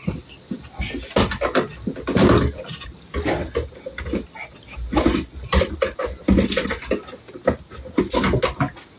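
Handling noise from working electrical cable into a plastic switch box: irregular rustles, clicks and knocks, the loudest about one and a half and two and a half seconds in.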